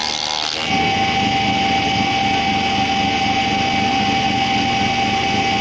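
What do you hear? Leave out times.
Wood spindle moulder running with a steady high motor whine.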